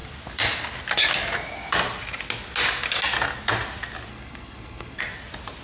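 Black plastic drive trays of a Synology DS418play being handled: about ten sharp, irregular plastic clicks and clacks, bunched in the first four seconds, with one more near the end.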